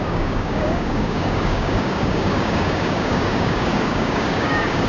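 Whitewater of Pabineau Falls rushing through a narrow rock chute, a steady unbroken rush of water.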